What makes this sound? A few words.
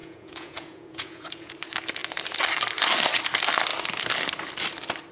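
card pack wrapper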